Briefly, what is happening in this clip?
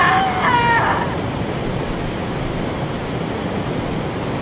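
Waterfall rushing steadily.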